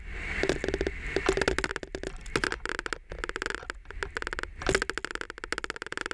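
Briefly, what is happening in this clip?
Jeep running slowly over a rough tunnel floor, heard from inside the cab as a steady engine and road hum.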